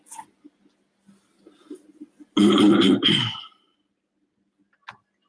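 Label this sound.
human voice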